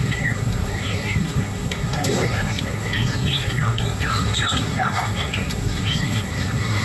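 A cage of Java sparrows chirping: many short, quick, falling chirps overlapping, busiest in the middle, over a steady low background rumble.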